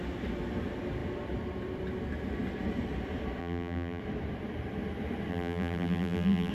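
Merseyrail Class 508 and Class 507 third-rail electric multiple units coupled together, pulling out and running past with steady wheel and motor noise. A low hum grows louder about six seconds in.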